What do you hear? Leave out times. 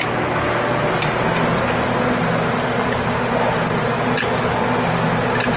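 About five sharp metallic clicks, irregularly spaced, as a parking-brake cable end and its coiled spring are worked onto the lever of a new rear drum brake shoe by hand. Under them runs a steady background hiss.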